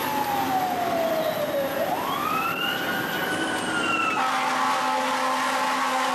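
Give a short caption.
Fire engine siren heard from inside the cab, wailing in long cycles: a quick rise in pitch.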